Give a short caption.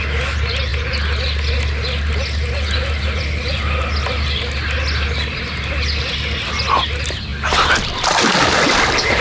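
Outdoor pond ambience with birds chirping over a low steady rumble, and a light repeated clicking from a fishing reel being cranked during a lure retrieve.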